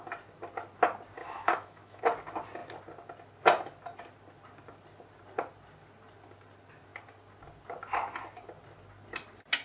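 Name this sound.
clock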